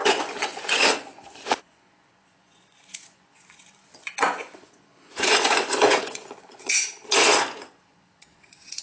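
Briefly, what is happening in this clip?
Plastic toy fruit pieces knocking together and rubbing as they are rummaged in and lifted out of a plastic bowl, in irregular bursts of clatter with short quiet gaps.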